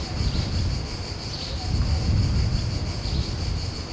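A steady, high-pitched buzzing chorus of insects, with a low rumble underneath.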